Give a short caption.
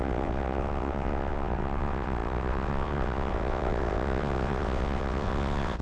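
Steady road and engine noise of a moving car, with a low hum, heard from inside the car.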